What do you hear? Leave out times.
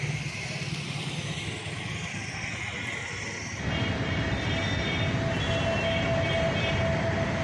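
Steady engine rumble of heavy vehicles or machinery.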